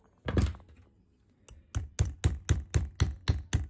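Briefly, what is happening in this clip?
Small hammer tapping a metal strap clip shut onto a canvas keychain strap, driving its teeth into the fabric: one blow.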